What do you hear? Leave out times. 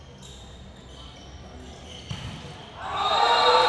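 Volleyball rally in an echoing gym.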